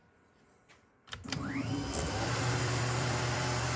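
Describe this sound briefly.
CNC-converted Grizzly G0704 benchtop mill.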